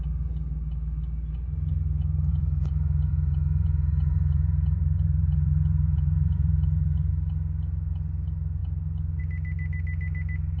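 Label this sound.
car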